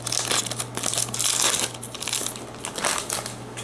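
Foil wrapper of a Pokémon booster pack crinkling and crackling in the hands as it is worked open, in quick irregular bursts that ease off near the end.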